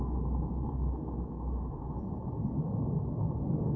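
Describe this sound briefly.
Small live-steam model locomotive running on its track.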